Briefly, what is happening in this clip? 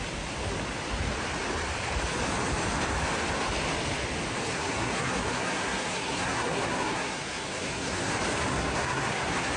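Small waves breaking and washing up a sandy beach.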